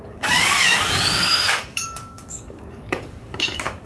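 Cordless power tool running for about a second and a half, its motor pitch rising and falling, as it spins out a 13 mm brake caliper bracket bolt. A few light metal clicks follow as the parts are handled.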